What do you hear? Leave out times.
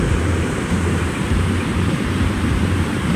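A cascade of river rapids: white water rushing over rocks, a steady, even rush of water at constant strength.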